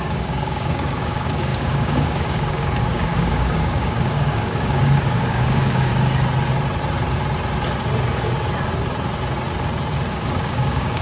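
Chicken pieces deep-frying in a pot of hot oil: a steady sizzle with a few faint pops, over a steady low hum.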